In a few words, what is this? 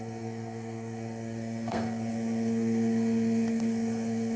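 electrical hum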